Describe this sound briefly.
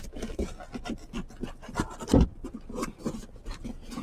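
A cardboard case being opened and its boxes pulled out: tape and cardboard tearing and scraping in irregular bursts, with scattered knocks as the boxes are handled and set down.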